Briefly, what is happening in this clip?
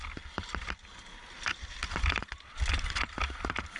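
Mountain bike descending a rough dirt trail at speed: constant rattling and knocking as it hits roots and rocks, with wind buffeting the microphone.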